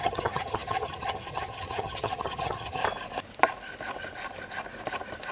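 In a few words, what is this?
grinding stone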